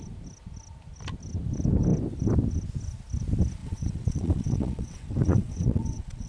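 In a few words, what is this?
cricket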